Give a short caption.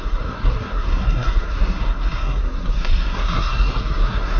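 Wind buffeting an action camera's microphone at water level, over the wash of small breaking waves and water sloshing against a surfboard.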